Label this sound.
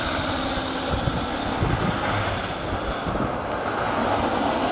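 pickup truck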